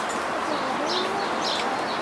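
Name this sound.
bird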